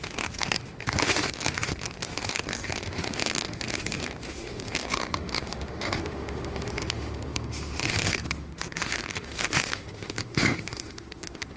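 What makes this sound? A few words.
plastic wrapper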